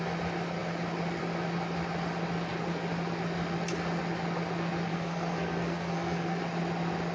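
Steady low hum over an even hiss from a running appliance such as a fan, with one faint click about four seconds in.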